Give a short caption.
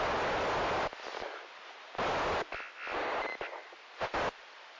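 Icom ID-5100 receiver on the TEVEL-5 satellite's FM downlink: loud bursts of FM static switching on and off.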